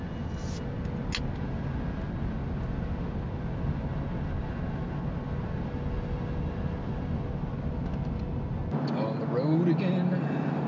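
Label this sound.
car interior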